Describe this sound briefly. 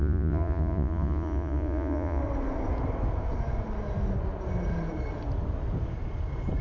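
Wind rumbling over a moving microphone during an e-bike ride.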